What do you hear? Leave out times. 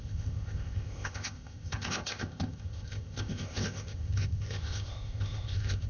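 Socket ratchet clicking and rasping in short runs as the steering damper and tie rod bolts are snugged up loosely.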